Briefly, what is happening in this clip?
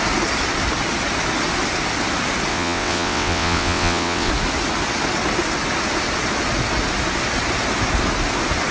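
Heavy rain pouring down in a dense, steady hiss.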